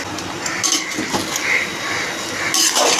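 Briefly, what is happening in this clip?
Metal spoon scraping and clinking against the side of a large metal cooking pot as cooked basmati rice is turned over.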